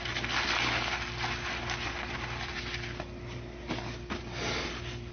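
Rustling and rubbing of a cloth shop rag as oily hands are wiped on it, over a faint steady hum.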